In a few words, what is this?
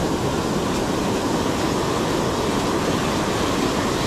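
ocean surf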